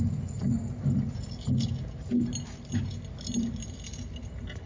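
Footsteps thudding across a stage, a little under two steps a second, dying away about three and a half seconds in, with faint light clicks and jingling over them.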